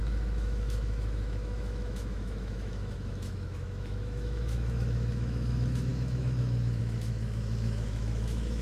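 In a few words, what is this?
car exhaust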